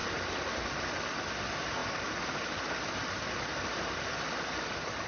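Small forest stream spilling over mossy rocks: a steady rush of water, fading out near the end.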